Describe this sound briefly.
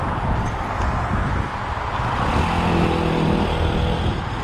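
Wind buffeting the microphone over the low running of a Daelim Daystar motorcycle's engine while riding.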